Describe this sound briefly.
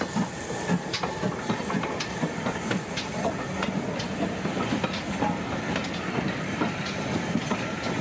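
Train of passenger coaches rolling past close by behind a steam locomotive, a steady stream of wheel clicks and clatter over the rail joints.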